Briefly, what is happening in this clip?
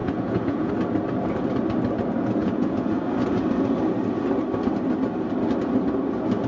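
5-inch gauge miniature locomotive running along its track, heard from on board.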